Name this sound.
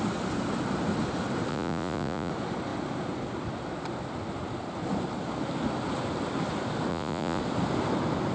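surf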